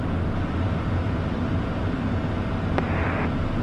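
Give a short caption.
Steady cockpit noise of a Beechcraft Premier IA twinjet in the climb: rushing air and the drone of its Williams FJ44 turbofans.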